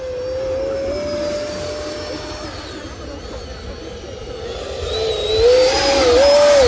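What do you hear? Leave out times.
Electric ducted-fan RC model jet whining as it flies, the fan's pitch wavering up and down with the throttle.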